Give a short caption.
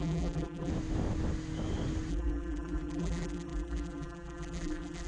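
Pontoon boat's outboard motor running steadily under way, a constant hum, with wind buffeting the microphone.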